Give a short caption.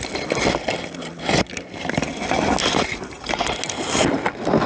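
A dirt bike crashing into brush.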